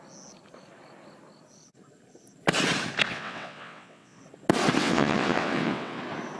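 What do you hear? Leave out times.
6-inch aerial firework canister shells going off.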